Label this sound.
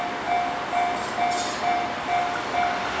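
train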